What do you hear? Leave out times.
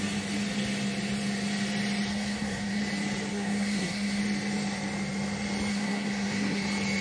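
Military helicopters, a UH-60 Black Hawk and a UH-1 Huey, running on the ground before take-off, with a steady low hum and the high whine of a turbine engine.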